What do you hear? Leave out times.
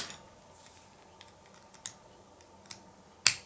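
Plastic K'nex rods and connectors clicking and snapping together as they are fitted by hand.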